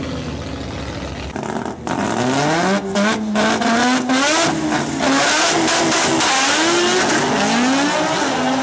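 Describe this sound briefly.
Rotary-engined Mazda RX3 drag car revving hard and accelerating down the strip, its engine pitch climbing and dropping back in steps through the gears.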